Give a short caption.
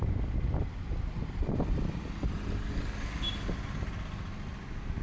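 Street traffic: vehicles passing on a busy road.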